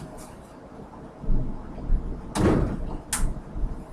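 Handling and movement noise at a lab bench: a low rumble, then a brief rustling thump about two and a half seconds in and a short click shortly after.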